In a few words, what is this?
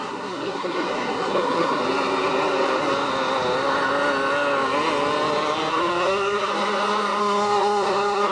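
go-kart engine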